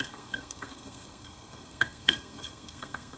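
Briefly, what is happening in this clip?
Chopsticks stirring broccoli in a small metal pan: irregular light clicks and taps against the pan, each with a short ring.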